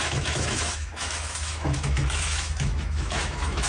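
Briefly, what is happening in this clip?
Gloved hands pressing and stretching soft pide dough on baking paper: irregular soft pats, taps and crinkling of the plastic gloves and paper.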